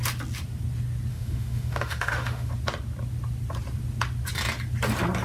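A hardcover picture book being handled and its pages turned: scattered short clicks and paper rustles over a steady low hum.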